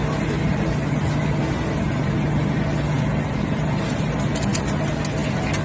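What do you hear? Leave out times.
A small engine running steadily, an even low hum.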